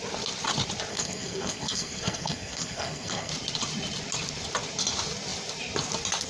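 Hands kneading soft bread-and-milk dough in a stainless steel bowl, giving irregular light clicks and taps against the bowl.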